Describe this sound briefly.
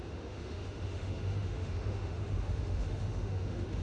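Steady low rumble of a car driving on wet streets, heard from inside the cabin: engine and tyre road noise, with a few faint brief knocks.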